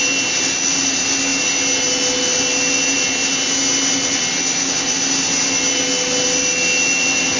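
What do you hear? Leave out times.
Okuma MB-5000HII horizontal machining center running a cut: the spindle turns at speed as the tool feeds into a metal part, a loud, even hiss with several steady high whining tones, some of which come and go.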